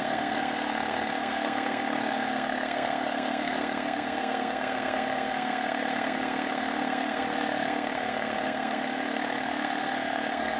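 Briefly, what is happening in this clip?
HDX F 2.6 four-stroke single-cylinder outboard motor, brand new, running at a steady low speed with its leg in a barrel of water; the pitch and level hold constant throughout.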